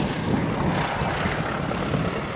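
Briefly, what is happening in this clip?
Single-engine piston propeller aircraft flying past at an air display.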